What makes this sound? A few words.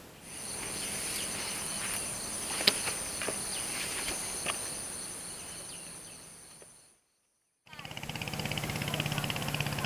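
grill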